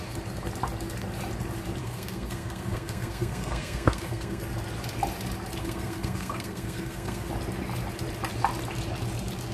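Thick rice congee with pork offal simmering in a stainless-steel pot: a low, steady bubbling, with single bubbles popping now and then.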